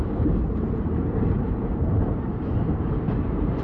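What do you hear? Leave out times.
Hussain Sagar Express passenger train running on the track: a steady rumble of wheels on rails with irregular knocks and clatter.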